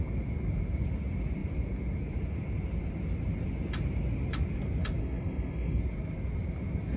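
Steady low outdoor rumble with a thin, steady high whine over it, and three sharp clicks a little past the middle, about half a second apart.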